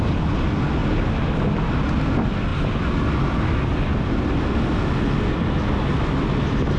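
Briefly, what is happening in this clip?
Riding noise of a motorcycle at speed: steady wind rush on the microphone over the engine and road noise.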